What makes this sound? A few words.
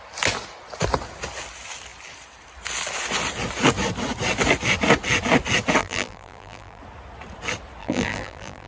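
hand saw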